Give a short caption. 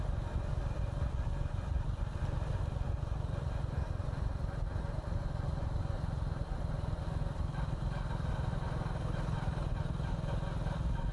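Motorcycle engine running steadily while being ridden, a constant low drone with no change in pace.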